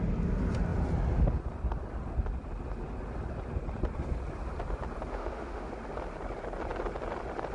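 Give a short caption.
Steady road and wind noise of a moving car, heard from inside the cabin.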